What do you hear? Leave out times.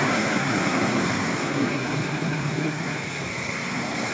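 Highway traffic.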